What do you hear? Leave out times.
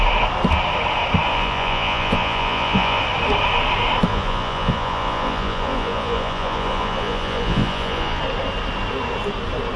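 Steady road and tyre noise heard inside a car's cabin while cruising at about 108 km/h on wet asphalt.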